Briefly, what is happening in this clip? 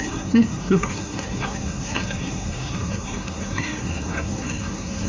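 Eating with chopsticks.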